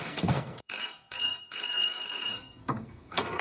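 A doorbell ringing three times: two short rings, then a longer one.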